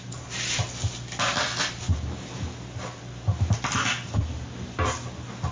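Kitchen knife cutting food on a cutting board: irregular knocks on the board and short scraping bursts, loudest about one and a half seconds in and again past the middle.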